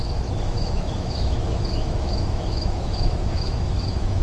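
Insects chirping steadily in the background, a faint high chirp about three times a second, over a low outdoor rumble. At the very end a sharp snap as the drawn slingshot is released.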